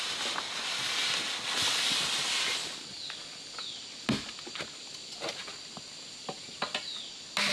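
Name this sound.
machete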